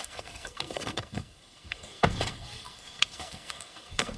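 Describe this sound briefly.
Scattered knocks and clicks of things being handled at a car's open rear door as a paper gift bag is lifted out.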